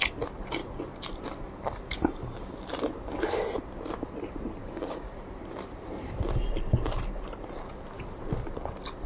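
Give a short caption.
Crisp crunching bites and chewing of raw green mango, close to the microphone.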